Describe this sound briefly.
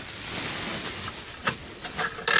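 A few sharp plastic clicks from an RV wall thermostat's slider switch being pushed back and forth.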